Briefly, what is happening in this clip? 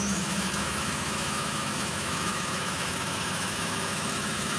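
A few faint knocks and clicks.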